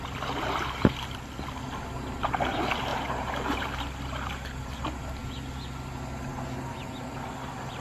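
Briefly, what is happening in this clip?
Water sloshing and splashing as people wade through knee-deep water.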